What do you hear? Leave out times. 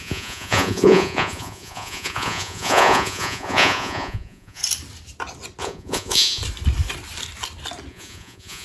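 Nylon webbing straps of a dog harness rustling and sliding through plastic buckles and adjusters as hands handle it, with a few sharp plastic clicks.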